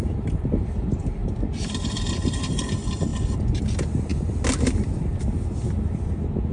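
Road noise inside a moving car: a steady low rumble of tyres and engine. About one and a half seconds in, a higher sound made of several steady tones lasts under two seconds, and a short click comes about four and a half seconds in.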